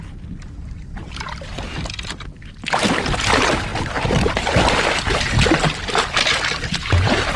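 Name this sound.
fish splashing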